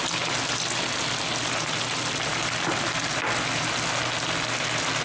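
Chicken liver and gizzard adobo simmering in a stainless steel pot with a steady sizzle, its sauce just laced with vinegar. Two sharp clicks a little past halfway, about half a second apart, the second the louder.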